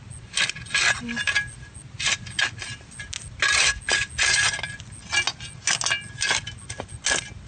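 Metal shovel scraping and scooping loose soil: a run of short, irregular scrapes.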